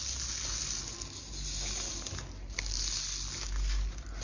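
Resin diamond-painting drills poured from a small plastic bag onto a 3D-printed drill tray and shaken across its rails, a fine rattling hiss in two spells, the second near the end.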